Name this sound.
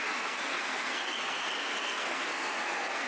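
applause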